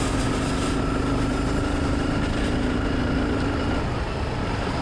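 Motorcycle engine running at a steady low speed under wind and road noise, heard from the rider's seat. Its steady hum drops away about four seconds in.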